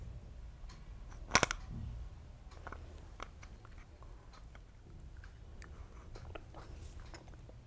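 Hard white chalk pieces being bitten and crunched close to the microphone: one loud sharp crunch about a second in, then scattered small clicks and crackles over a low steady hum.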